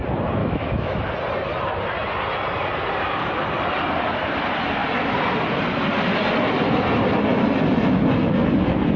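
Fighter jet engine roar from an aircraft flying past overhead, a steady rushing noise that grows a little louder near the end, mixed with crowd voices.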